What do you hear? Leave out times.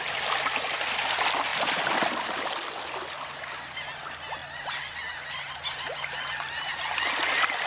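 A large flock of birds calling continuously over one another, many honking and chattering calls overlapping, swelling louder several times.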